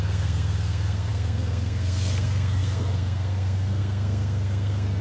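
Side-by-side utility vehicle's engine running at a steady low drone while driving, with a brief hiss about two seconds in.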